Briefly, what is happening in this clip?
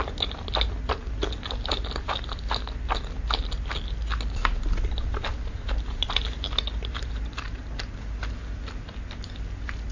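Close-miked mukbang eating sounds: wet chewing of spaghetti in rose cream sauce and beef steak, with a handful of loud noodle slurps.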